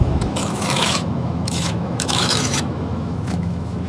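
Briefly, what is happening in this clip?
A steel brick trowel scraping mortar onto a brick being buttered for setting.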